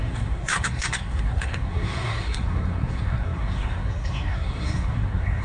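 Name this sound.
air pistol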